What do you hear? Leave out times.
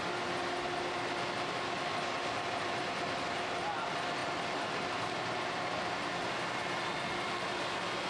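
Steady machine-shop machinery noise: an even mechanical rush with a constant mid-pitched whine, and a lower hum that comes and goes.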